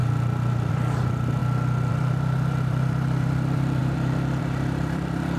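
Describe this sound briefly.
Motorcycle engine running steadily while being ridden, heard from the rider's seat, with a faint steady whine above the engine note.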